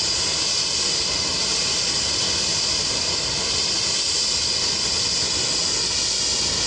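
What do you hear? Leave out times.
An Airbus A380's Rolls-Royce Trent 900 turbofans running at taxi power: a steady jet whine of several high tones over a hiss.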